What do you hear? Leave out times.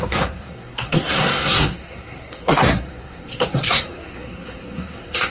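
Hand work on a partly dismantled chainsaw.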